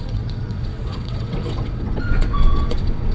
金倫門市, Jinlun, Taimali Township - Small village
At the convenience store, Garbage truck, Bird call, Small village
Binaural recordings, Sony PCM D100+ Soundman OKM II
Taitung County, Taiwan